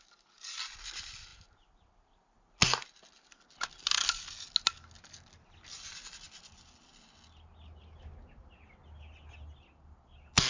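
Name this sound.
BB gun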